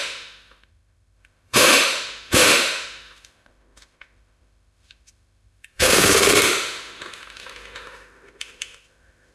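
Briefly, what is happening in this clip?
WE Glock 26 Gen 4 gas blowback airsoft pistol firing.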